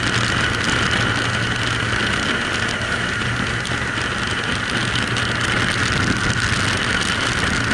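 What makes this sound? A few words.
motorcycle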